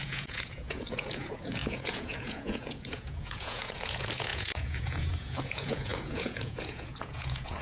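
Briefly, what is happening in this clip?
Close-miked eating of a pita gyro wrap and fries: bites and chewing with irregular crackles and mouth sounds.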